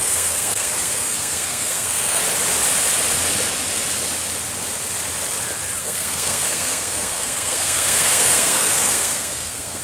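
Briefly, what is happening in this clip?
Small waves breaking and washing up on a sandy beach.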